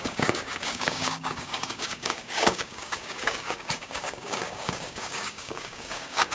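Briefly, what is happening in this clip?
A stiff lined fabric bag being worked right side out by hand: irregular rustling and crinkling with scattered small clicks and taps.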